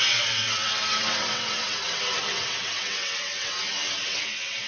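Angle grinder cutting through 1/16-inch steel plate, running steadily with its pitch wavering slightly as the disc works through the metal.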